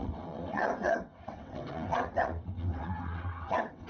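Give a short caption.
English bulldog barking at the television.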